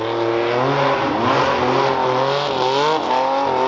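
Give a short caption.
Porsche 911 SC rally car's air-cooled flat-six, revved hard again and again, its pitch climbing and falling through gear changes and throttle lifts. At times there is tyre squeal as the car slides.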